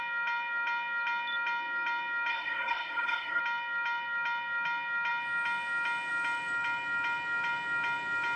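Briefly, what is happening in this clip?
Railroad grade-crossing bell ringing steadily and rapidly as a train approaches.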